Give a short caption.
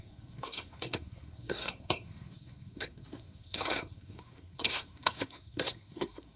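Kitchen utensils clinking and knocking against bowls and pots in irregular taps.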